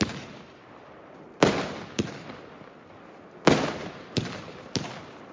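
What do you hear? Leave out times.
Fireworks display.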